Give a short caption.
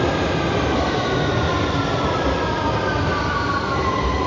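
London Underground tube train running into the platform with a rumble of wheels on rail, its motor whine falling steadily in pitch as it brakes to a stop.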